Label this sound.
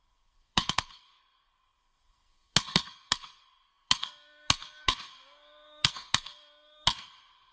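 gunshots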